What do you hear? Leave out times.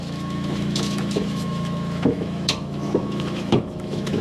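A 56-inch steel circular sawmill blade being set down in a wooden crate.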